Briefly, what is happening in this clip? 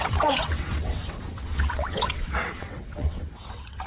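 Shallow water in an inflatable paddling pool splashing and trickling as a toddler moves about in it.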